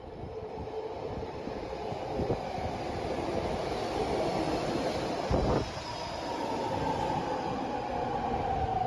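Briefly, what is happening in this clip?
BART rapid-transit trains running through elevated stations: a continuous rumble and clatter of steel wheels on rail.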